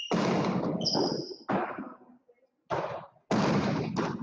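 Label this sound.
jai alai ball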